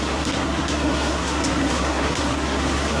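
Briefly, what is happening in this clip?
Caterpillar 312 hydraulic excavator's diesel engine running steadily under load, with frequent sharp cracks and snaps of branches as its boom and bucket push through dense brush.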